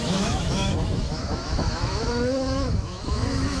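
Radio-controlled short course trucks racing, their motors whining and changing pitch up and down as they accelerate and brake around the track, over heavy wind buffeting on the microphone.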